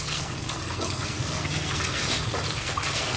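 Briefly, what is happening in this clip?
Water running and splashing, a steady trickling with small irregular splashes.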